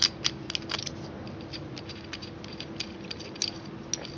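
Light metallic clicks and rattles of a hand pop rivet gun's nosepiece adapter and its spanner being handled while the adapter is changed. A quick cluster of sharp clicks comes in the first second, then scattered single clicks, over a faint steady hum.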